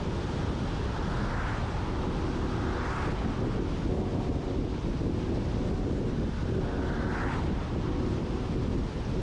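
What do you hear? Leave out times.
Steady rush of wind and tyre noise from a car driving along a wet road.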